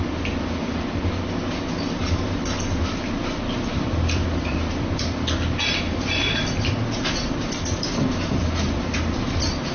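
Metal forks clinking and scraping against plates and a bowl during a meal, with scattered sharp clinks, the loudest about two and a half, six, seven and a half and nine and a half seconds in, over a steady low hum.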